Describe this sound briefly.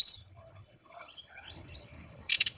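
Brown-chested jungle flycatcher singing.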